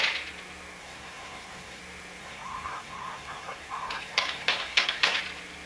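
Sharp clacking knocks over a steady low hum: one right at the start, then a quick run of them, about three a second, near the end. A faint broken tone sits in between.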